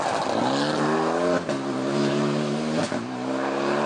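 Renault Mégane RS rally car's turbocharged four-cylinder engine accelerating hard out of a hairpin. The revs rise steadily, then drop at an upshift about one and a half seconds in and again about three seconds in, with a third rising pull near the end.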